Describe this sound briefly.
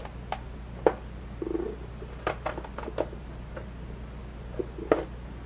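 Irregular small clicks, taps and rustles of packaging being handled and undone.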